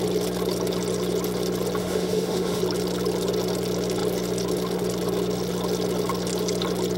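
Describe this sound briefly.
Aquarium water trickling steadily over a constant low hum.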